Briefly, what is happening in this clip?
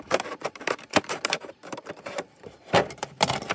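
Scissors cutting through the thin, soft wall of a 6-litre plastic bottle: an irregular run of small snips and crackles as the plastic is cut and flexed in the hand.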